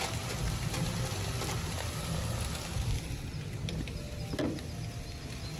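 Chicken satay cooking on a gas grill: a steady sizzling hiss, with a few light clicks as skewers and foil trays are handled, and one sharp knock about four and a half seconds in.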